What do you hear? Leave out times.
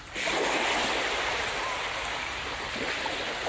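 Ocean surf: waves washing onto a beach.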